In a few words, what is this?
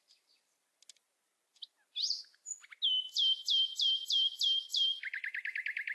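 bird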